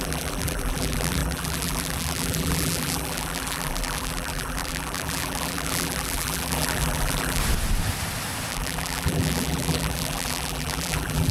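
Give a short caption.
Heavy thunderstorm downpour: dense rain pouring onto pavement and parked vehicles, with low rolling thunder swelling several times.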